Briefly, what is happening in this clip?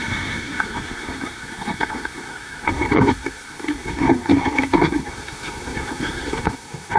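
Passenger train passing on the line.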